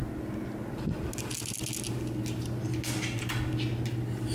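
A single thump about half a second in, then light rattling and scraping in short bursts over a steady low hum.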